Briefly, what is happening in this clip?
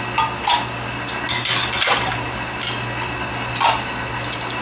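Metal tongs clinking against a stainless steel pot and the metal canning lids in it, as lids are fished out of the water one by one.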